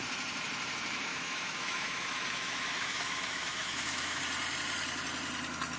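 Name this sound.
truck engine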